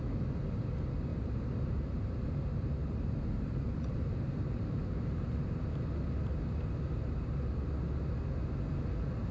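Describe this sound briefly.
Steady cabin noise inside an Airbus A320 airliner climbing after takeoff: an even, deep rush of jet engines and airflow heard from a window seat over the wing, with a faint steady hum and no change throughout.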